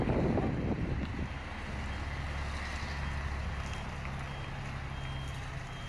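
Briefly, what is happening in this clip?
Mercedes-Benz Actros semi truck's diesel engine running at low speed as it manoeuvres a bitrem (B-double) trailer rig.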